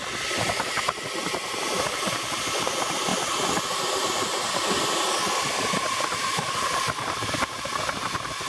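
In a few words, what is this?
heater fan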